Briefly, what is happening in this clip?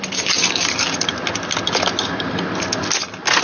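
A ring of keys jingling, clicking and scraping as the ignition key is handled and pushed into the steering-column ignition of a Ford truck.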